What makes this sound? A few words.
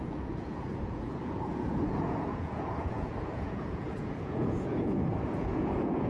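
jet aircraft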